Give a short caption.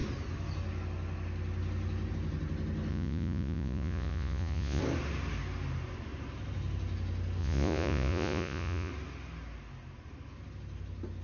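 2014 Ram 1500 engine cranking and catching on a cold start.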